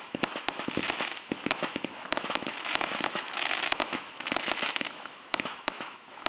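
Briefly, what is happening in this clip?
Multi-shot firework cake firing a rapid, uneven volley of shots and bursting stars.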